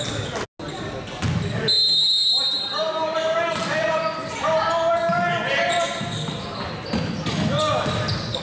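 Basketball bouncing on a hardwood gym floor during a game, with voices shouting and echoing in the gym. The sound cuts out completely for an instant early on.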